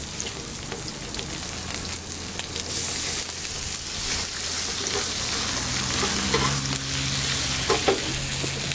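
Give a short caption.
Sliced onions, ham and beef frying on a flat steel griddle, sizzling, with tongs clinking against the metal.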